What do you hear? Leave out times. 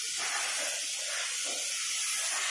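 Compressed air hissing.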